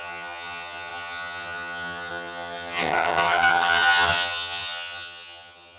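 A vehicle collision: a sudden loud crash about two and a half seconds in, with the noise of the impact and breaking debris fading over the next second and a half. Under it runs a steady hiss of road and camera noise.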